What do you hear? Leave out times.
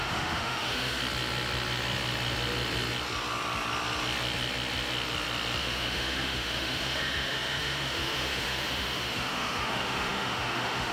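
Paramotor engine and propeller running steadily in flight.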